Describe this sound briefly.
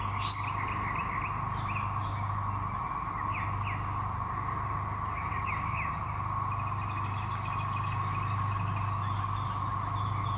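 Chorus of cicadas droning steadily and evenly.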